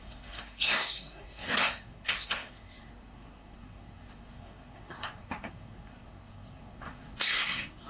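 Dishes and utensils clinking and scraping in a few short bursts. There are two main clusters, about a second in and again about seven seconds in, with smaller knocks between them.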